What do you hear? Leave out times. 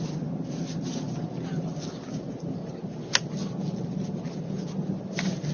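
Dry grass stalks rustling and crackling as they are handled and gathered into bundles by hand.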